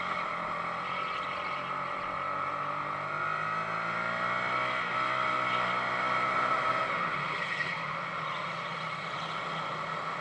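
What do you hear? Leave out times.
Sodi RX250 rental go-kart's 22 hp engine heard onboard at race pace, its pitch rising as it accelerates and falling off into corners, over and over, with steady rushing noise underneath.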